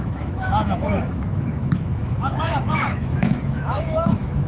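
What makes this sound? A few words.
volleyball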